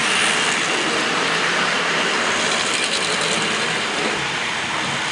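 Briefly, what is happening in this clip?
Tri-ang Hornby OO gauge Class 37 diesel model locomotive hauling Pullman coaches, running smoothly: a steady whirr of the electric motor with the rolling rattle of the wheels on the track.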